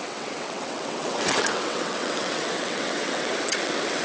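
Ocean surf breaking and washing in foam over a rounded-boulder shore, a steady rush that swells slightly after about a second. Two brief sharp clicks sound about one and a half seconds in and again near the end.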